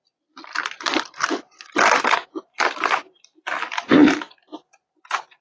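Paprika-flavoured Lay's potato chip bitten and chewed close to a lapel microphone: a crisp bite, then a run of separate crunches that die away about five seconds in.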